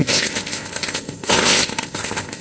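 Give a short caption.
Plastic packaging crinkling and rustling in irregular bursts, with sharp crackles, as a supplement package is handled and opened.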